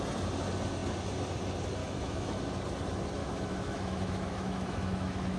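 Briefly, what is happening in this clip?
Kubota DC-70 combine harvester's diesel engine running steadily with a constant low hum as the machine cuts and threshes rice.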